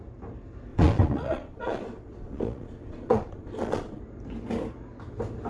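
Spice jars and packets handled on a kitchen cabinet shelf while someone rummages for a spice: one sharp knock about a second in, then a string of lighter clicks and rattles.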